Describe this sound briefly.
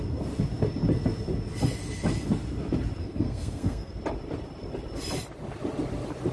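Passenger train running on the track: a steady rumble with the wheels clicking and clacking over the rail joints.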